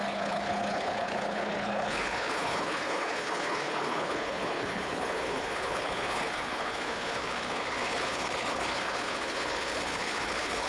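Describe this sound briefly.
Engine of a small crane truck (Tadano Super Z250 loader crane) running at idle with a steady mechanical hum.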